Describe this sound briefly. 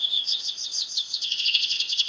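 Domestic canary singing.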